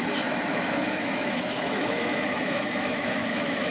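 Jetcat SPT-10RX small gas-turbine turboprop of a 1:4 scale DHC-2 Beaver model running steadily in flight. A high, even turbine whine sits over a constant rush of engine and propeller noise.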